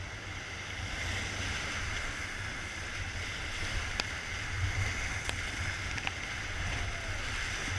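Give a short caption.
Whitewater rapids rushing and splashing around a kayak, heard up close from the paddler's position.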